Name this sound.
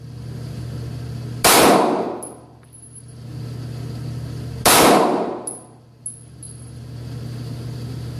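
pistol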